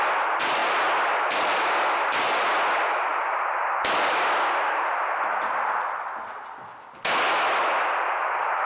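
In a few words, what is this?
pistol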